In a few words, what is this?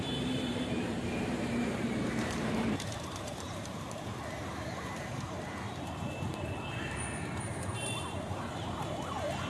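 siren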